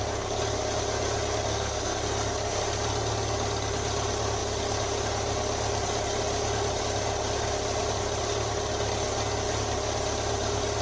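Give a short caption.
BMW motorcycle engine idling steadily.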